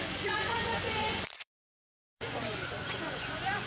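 Voices of performers and crowd with a steady low hum underneath, dropping out to dead silence for under a second about halfway through.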